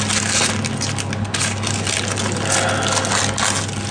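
Clear plastic bag crinkling and rustling in irregular bursts as fingers dig into it.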